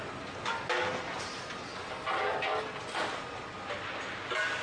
Proler SW scrapyard, Buffalo Bayou, Houston, Texas